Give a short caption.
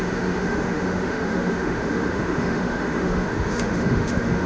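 A steady mechanical hum with a few fixed tones, like a fan or air conditioner running, under occasional light snips of barber's scissors cutting hair.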